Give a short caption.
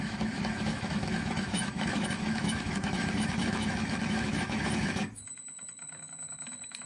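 A 1-inch twist drill cutting through 3/8-inch plate on a VFD-driven floor-standing drill press, a loud, dense grinding chatter under a heavy feed.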